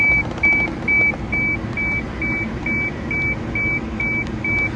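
Car warning chime beeping evenly, about two high beeps a second, over a low steady hum.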